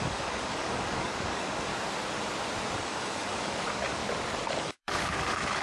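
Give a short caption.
Steady outdoor background noise with wind on the microphone.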